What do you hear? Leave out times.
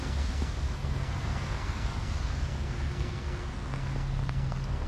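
Steady rain on a city street with the low, continuous hum and rumble of road traffic underneath; an engine hum comes and goes.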